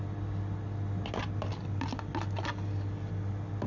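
Metal spoon clicking and scraping as mashed potato is spooned from a plastic bowl onto a baked potato skin and pressed down: a quick run of sharp clicks from about a second in, then two more near the end. A steady low hum runs underneath.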